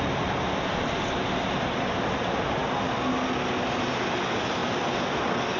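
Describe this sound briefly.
Container freight train hauled by an EH200 electric locomotive passing close by with a roar, its wagons' wheels running over the rails in a loud, steady rumble.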